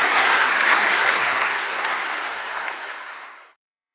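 Audience applauding, fading over the last couple of seconds and cutting off abruptly near the end.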